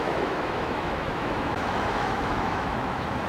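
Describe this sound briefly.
Steady city street traffic noise, a continuous rush of passing vehicles.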